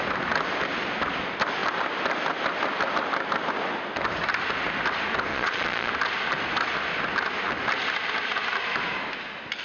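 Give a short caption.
Stepping routine with stomps, claps and sticks striking the gym floor.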